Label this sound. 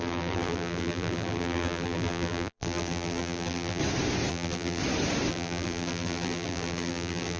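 river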